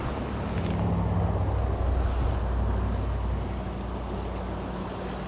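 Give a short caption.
Fast river water rushing over rocks in a riffle.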